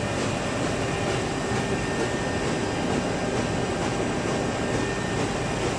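Viola adult diaper production machine running: a steady, dense mechanical clatter with faint constant tones over it.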